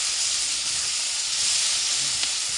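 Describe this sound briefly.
Onions, bell peppers and chillies sizzling in a non-stick frying pan while being stir-fried, with the wooden spatula scraping and tapping against the pan now and then.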